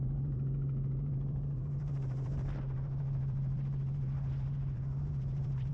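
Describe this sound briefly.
Small helicopter in flight with its doors open: a steady, loud low drone from the rotor and engine, under rushing wind noise from the airflow over the camera.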